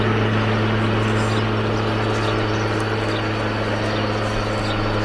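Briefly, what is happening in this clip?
Military helicopter lifting off and flying away, its steady low rotor and engine hum fading as it moves off.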